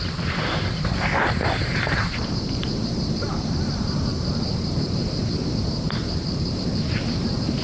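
Steady high-pitched chirring of insects, with a few soft scuffs early on and a single sharp click about five and a half seconds in.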